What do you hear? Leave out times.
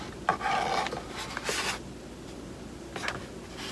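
Hands moving and setting down a foam RC jet wing panel: scattered light rustling and scraping with a few sharp clicks.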